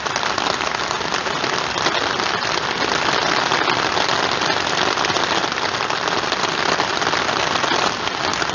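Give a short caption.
Steady rain: a dense, even patter of many drops that keeps up without letting up.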